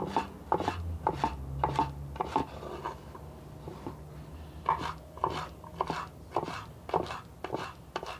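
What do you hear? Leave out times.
Kitchen knife dicing nopal cactus paddles into small cubes on a wooden cutting board.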